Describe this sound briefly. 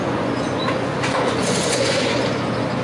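Pneumatic jackhammer breaking concrete away from a cluster of rebar: continuous rapid hammering.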